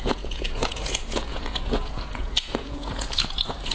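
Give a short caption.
Close-miked eating sounds: braised sea snail shells clicking and cracking as they are worked apart with the fingers, mixed with wet chewing. Many sharp clicks come in quick, irregular succession.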